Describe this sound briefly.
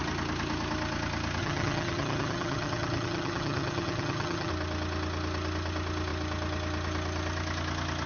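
Slanzi DVA 1550 three-cylinder air-cooled diesel engine in a Staub GM440 tractor idling steadily, freshly rebuilt with new big-end bearings, rings, honed cylinders and a full gasket set.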